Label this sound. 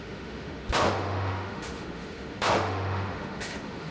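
gunshot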